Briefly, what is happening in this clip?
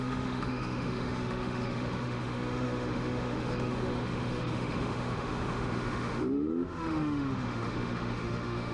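Motorcycle engine running at highway speed under road and wind noise.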